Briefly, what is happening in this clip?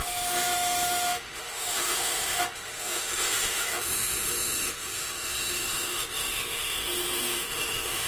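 A hand-held turning tool cutting and scraping the inside of a segmented rosewood, rengas and maple vase spinning on a wood lathe.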